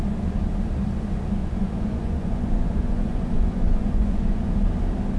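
Steady low rumble inside the cabin of an Audi Q7 3.0 TDI on the move: its V6 diesel engine and tyre noise, with a short low thump about three and a half seconds in.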